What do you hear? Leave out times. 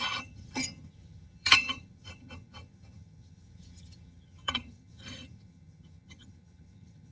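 A cast-aluminium oil pump cover and a steel bar handled on a square steel tube: scraping and rubbing with sharp metal clinks.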